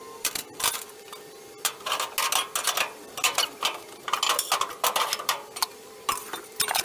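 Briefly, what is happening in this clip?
Irregular knocks, clanks and rattles of hand work on a bare steel car body shell, over a steady hum.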